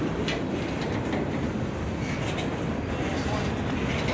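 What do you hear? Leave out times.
Freight cars of a mixed manifest train rolling past close by: a steady rumble of steel wheels on rail with clickety-clack from the wheel sets. A few sharp clicks stand out at irregular moments.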